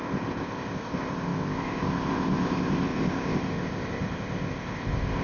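Onboard sound of a TVS Apache RR310 motorcycle cruising: its single-cylinder engine runs with a steady rush of road and riding noise, and a deeper low rumble comes in near the end.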